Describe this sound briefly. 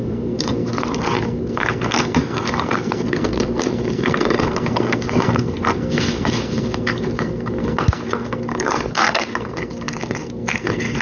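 Hands unwrapping a plastic toy capsule ball and its foil and plastic wrappers.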